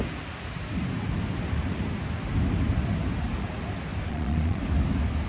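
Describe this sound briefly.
Heavy rain pouring onto a corrugated metal roof and trees.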